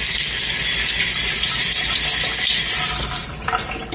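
Kitchen tap running as hands are rinsed under it, a steady hiss that stops about three seconds in when the water is turned off, followed by a few small clicks.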